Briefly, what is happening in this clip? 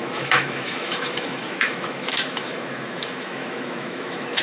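Small sharp clicks and taps of hands handling parts inside an open Lenovo ThinkPad T520 laptop during reassembly.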